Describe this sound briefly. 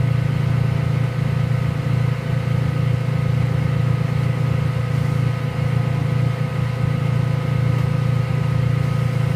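Diode laser cutter running a slow cutting pass: a steady low hum from its cooling fans and stepper-driven gantry, with several faint steady whining tones above it.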